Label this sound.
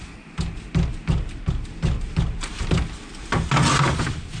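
heat gun, hammer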